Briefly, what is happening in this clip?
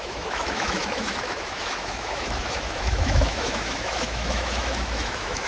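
Small shallow stream running and rippling steadily over its stony bed, its water up after rain.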